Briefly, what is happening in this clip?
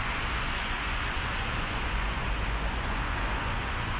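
A car driving on wet roads in the rain: a steady hiss of rain and tyres on wet tarmac over a low engine and road rumble.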